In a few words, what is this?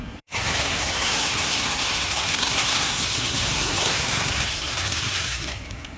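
snail shells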